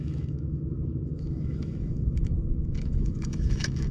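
A steady low rumble with a few short clicks and rattles from a spinning reel and rod being handled, most of them in the second half.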